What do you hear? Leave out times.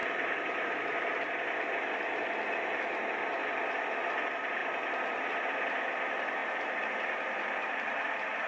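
DCC sound decoder in an OO gauge model Class 66 diesel locomotive, playing the engine sound through its small on-board speaker as the locomotive runs with a long train of stone wagons. The sound is steady and thin, with no deep bass.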